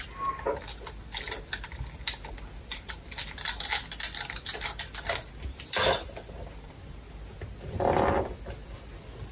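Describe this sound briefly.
Cutters and a utility knife working the outer jacket of RG-213 coax to strip it: scattered small clicks and scrapes of the tools on the cable.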